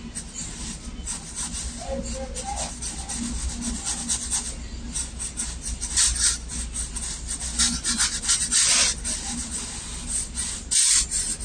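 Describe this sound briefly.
Charcoal stick scratching across sketchbook paper in a series of short, faint strokes.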